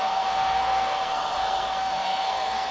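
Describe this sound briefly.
Hand-held hair dryer switched on and running steadily.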